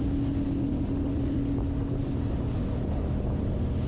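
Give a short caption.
A 25 hp Mercury four-stroke outboard running steadily with the boat under way, with wind on the microphone and water noise.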